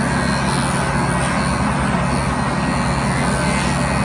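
Electric animal clippers running with a steady hum, shearing angora wool from a German angora rabbit's leg.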